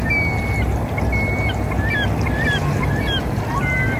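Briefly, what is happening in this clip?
A flock of birds calling.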